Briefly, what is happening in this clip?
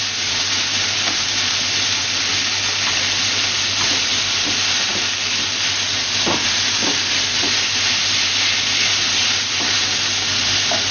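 Thin slices of pork sizzling steadily in a hot nonstick frying pan as they are stir-fried and turned with wooden chopsticks.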